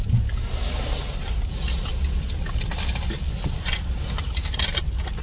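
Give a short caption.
Soft crackling and rustling of food being handled and chewed.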